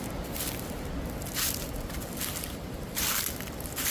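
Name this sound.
footsteps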